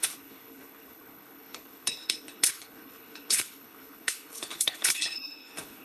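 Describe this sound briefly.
A 3.2 mm 7018 stick-welding electrode is scratched and tapped against steel to strike an arc, making repeated sharp clicks.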